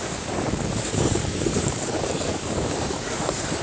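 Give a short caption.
Continuous rushing noise of skis sliding and scraping over packed snow, mixed with wind buffeting the microphone while skiing downhill; it swells and eases with each turn.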